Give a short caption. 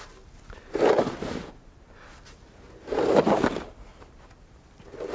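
Snow shovel with a red plastic blade pushed and scraped through deep snow in a steady rhythm.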